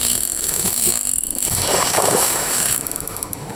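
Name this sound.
fishing reel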